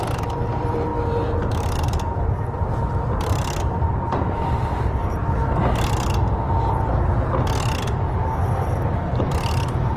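Torque wrench ratcheting as trailer hitch bolts are torqued down: six short runs of ratchet clicks, one every one and a half to two seconds, with one sharp louder click about four and a half seconds in.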